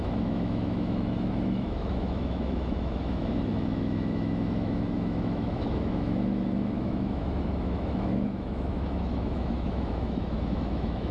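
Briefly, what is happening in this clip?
Triumph Tiger 900 Rally's three-cylinder engine running under way.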